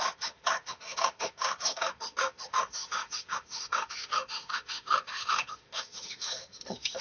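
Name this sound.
scissors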